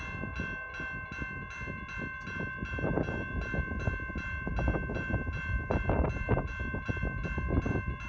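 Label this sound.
train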